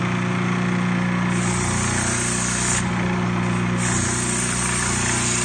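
Drum sander running with a steady hum while a rubber abrasive-cleaning stick is pressed against the spinning sandpaper drum twice, each time giving a loud hissing scrape of a second or two. The stick is clearing loose buildup from the sandpaper.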